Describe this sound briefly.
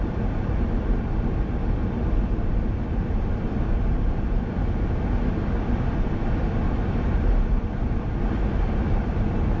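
Car driving at road speed: a steady low rumble of tyres and engine.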